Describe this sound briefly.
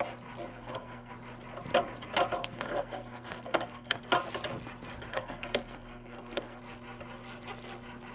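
Plastic and metal parts of a Mazda Connect master unit and its display housing clicking and knocking as they are handled and fitted together.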